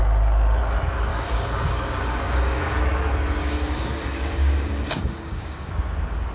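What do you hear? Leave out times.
Two sharp pops from a 37mm launcher firing primer-only 12-gauge shotgun hulls loaded with glitter (no powder).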